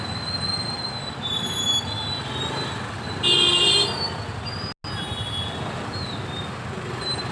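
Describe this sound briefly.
Steady road-traffic noise from cars and motorbikes in slow traffic.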